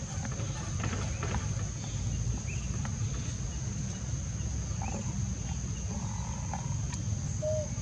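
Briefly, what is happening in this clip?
Outdoor ambience: a steady high-pitched drone over a low rumble.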